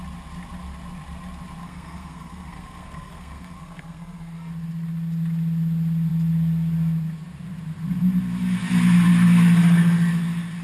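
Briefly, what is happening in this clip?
Diesel engine of a JCB machine running steadily with a low hum.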